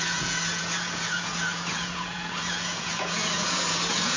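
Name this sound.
RC car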